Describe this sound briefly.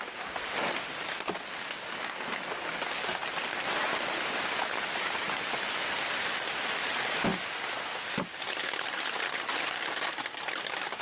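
Heavy rain falling steadily on a surface, a dense patter with scattered sharper taps of heavier drops.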